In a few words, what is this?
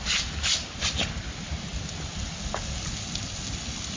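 sprinkler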